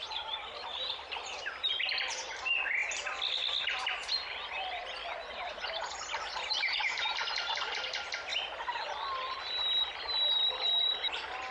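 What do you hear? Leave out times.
A chorus of many songbirds chirping and singing at once, with overlapping calls and rapid trills throughout.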